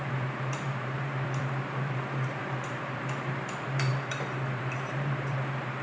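Light clicking ticks, roughly two a second and unevenly spaced, from a small kitchen sieve being tapped and shaken to sift cassava flour into a bowl. Under them runs a steady hum and hiss.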